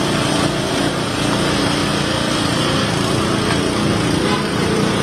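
An engine running steadily at a constant pitch, over a continuous hiss of water.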